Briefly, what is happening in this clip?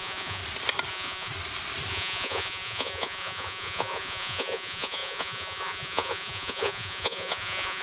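Chopped taro stolons (kochur loti) sizzling as they fry in oil in a large metal karahi, with a spatula scraping and clacking against the pan as they are stirred.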